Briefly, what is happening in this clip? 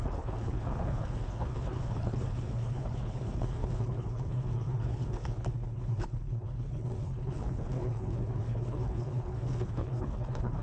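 Steady wind buffeting the microphone of a camera on a moving road bike, a loud low rumble mixed with road noise, with a few faint clicks.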